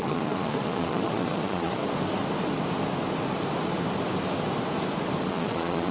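Steady background noise hiss with no distinct events, and a faint thin high whine that comes in about four and a half seconds in.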